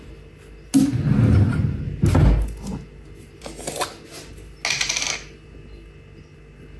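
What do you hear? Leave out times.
Household objects being handled.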